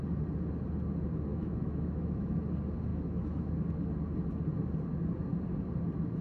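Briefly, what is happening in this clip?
Steady low drone inside the cabin of an Airbus A321-231 at cruise, from its jet engines and the airflow over the fuselage, with a faint thin steady tone high above it.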